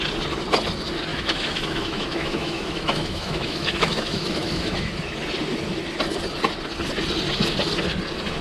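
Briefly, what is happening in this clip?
Mountain bike rolling over a rough dirt trail.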